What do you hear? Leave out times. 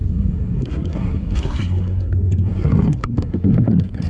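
A hooked speckled trout splashing at the surface beside a kayak as it is played in, with water sloshing against the hull.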